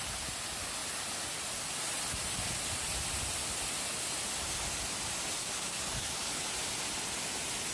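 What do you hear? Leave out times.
Steady rushing hiss of a waterfall's falling water and spray.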